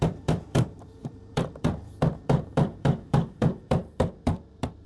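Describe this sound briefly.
Glazing mallet tapping uPVC glazing beads into a door panel's frame to seat them.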